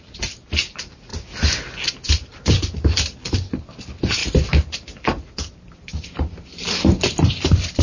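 A German Shorthaired Pointer's claws and paws clicking and scuffling on a hard floor as it scrambles about playing with a rope toy: irregular clatter, busiest about seven seconds in.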